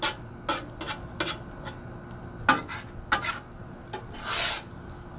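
Metal spatulas scraping and tapping on the steel top of a Blackstone 22-inch griddle as rice is tossed and mixed, with a low sizzle of rice frying in butter underneath. There are about ten short, irregular strokes and one longer scrape a little before the end.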